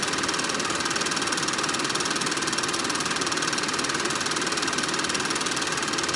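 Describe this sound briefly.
Film projector running: a steady, unchanging mechanical noise with a faint steady hum in it.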